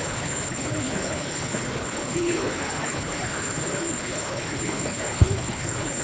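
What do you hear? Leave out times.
Insects giving a steady high-pitched drone at one unchanging pitch.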